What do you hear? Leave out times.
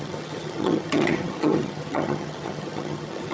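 Scattered small clicks and taps of a chrome tail-light bezel and its hardware being pressed into place against a car's rear body panel and fastened from inside the trunk.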